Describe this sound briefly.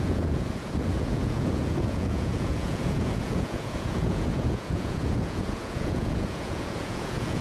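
Steady wash of surf, mixed with wind rumbling on the microphone.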